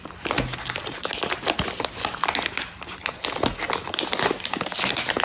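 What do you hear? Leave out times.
Plastic snack packaging crinkling and rustling in irregular bursts as hands open a printed plastic bag and handle the clear cellophane wrappers of individual candied-fruit sticks inside.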